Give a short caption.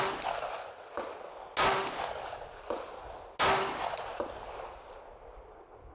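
A Glock 19 9 mm pistol fired at a steel plate.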